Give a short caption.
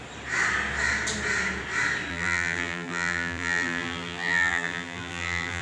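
A bird calling.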